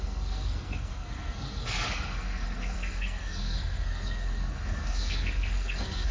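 Outdoor ambience: a steady low rumble with scattered bird chirps, a brief noisy burst about one and a half seconds in, and a faint wavering tone in the middle.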